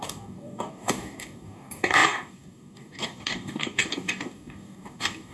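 Light metallic clicks and clinks as a finned aluminium 58.5 mm cylinder block is slid down its studs over the piston of a Yamaha Mio scooter engine, the piston rings being pressed into the bore by hand. One sharper clink comes about one and a half seconds in, with a run of small ticks a little later.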